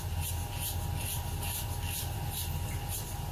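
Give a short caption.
Paintbrush making short dry-brush strokes on watercolor paper.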